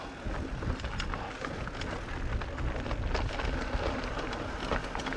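Mountain bike rolling down a dry, stony dirt trail: the tyres crunch and crackle over gravel and rocks, and the bike rattles and clicks throughout, over a steady low rumble of wind on the microphone.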